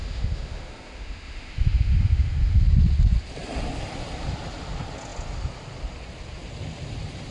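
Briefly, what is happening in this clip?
Wind rumbling unevenly on the microphone in gusts, with a few faint scattered clicks.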